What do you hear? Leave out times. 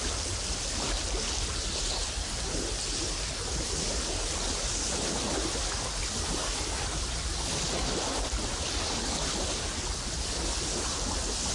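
Small wind-driven waves on a lake lapping and splashing at the shore.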